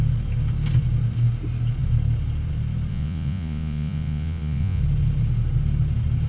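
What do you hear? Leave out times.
Truck's diesel engine running steadily at low revs during slow manoeuvring, a low rumble heard from inside the cab, with a few brief faint clicks.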